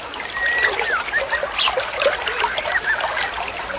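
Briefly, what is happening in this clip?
Stream water running steadily.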